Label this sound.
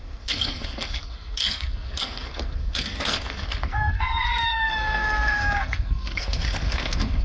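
rooster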